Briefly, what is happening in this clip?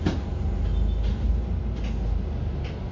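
Inside a city bus: the engine's steady low rumble fills the cabin, with light rattles and clicks from the bodywork.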